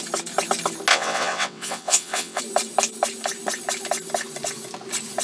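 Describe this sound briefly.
Air pump inflating a vinyl inflatable toy through a hose.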